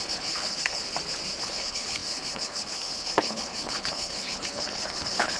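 Chorus of cicadas: a steady, high-pitched, rapidly pulsing buzz. A few short, sharp pops are scattered through it, the loudest a little past halfway.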